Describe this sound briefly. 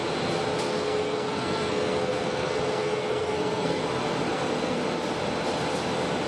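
Nonwoven needle-punching production line running: a steady, loud machine din with a constant hum.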